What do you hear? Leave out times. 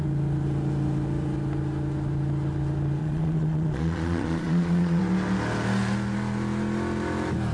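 Small-block Chevy V8 of a Square Body C10 drift truck running under way on the street, a steady loud drone whose pitch shifts up and down in steps several times.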